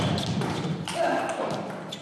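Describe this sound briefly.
Table tennis ball ticking off paddles and table in a rally.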